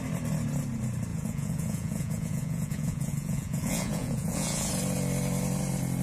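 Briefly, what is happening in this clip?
Honda NS500R two-stroke motorcycle engine running just after start-up, its idle wavering as the throttle is blipped.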